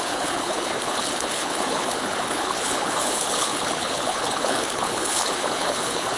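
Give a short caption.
Mountain stream running steadily, an even rush of water.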